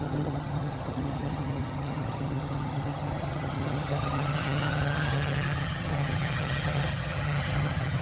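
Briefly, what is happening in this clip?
Jet airliner engines.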